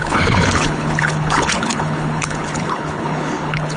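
Shallow river water running over rocks, with splashes and sharp drips during the first two and a half seconds as a freshly caught trout is handled in the water at the bank, then just the steady flow of the water.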